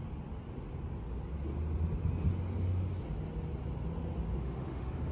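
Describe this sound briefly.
Road traffic with double-decker buses driving past close by.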